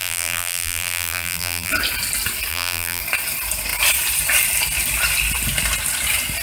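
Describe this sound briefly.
Mince and onions sizzling in a frying pan, with a metal utensil stirring and scraping through them in faint, irregular ticks.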